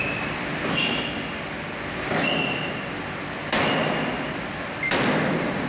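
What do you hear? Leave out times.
Flywheel-driven mechanical forging presses running in a forge shop.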